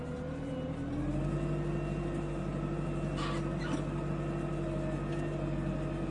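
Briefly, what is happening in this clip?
Deutz-Fahr Agroplus 90 F tractor engine running while the tractor drives along.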